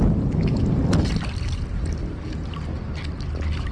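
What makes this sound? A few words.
wind and splashing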